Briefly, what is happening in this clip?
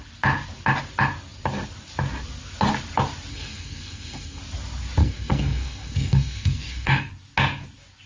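Cleaver knocking and scraping against a whole patin (shark catfish) on a cutting board.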